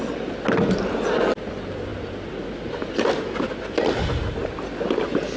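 Sharp pops of a tennis ball struck by rackets on a grass court: two hits about a second apart near the start, then two more a little under a second apart in the second half.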